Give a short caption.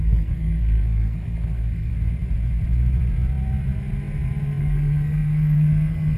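Car driving along a road, heard from a camera on its front grille: a steady low rumble of engine, tyres and wind.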